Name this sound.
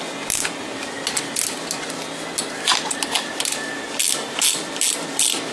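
ratchet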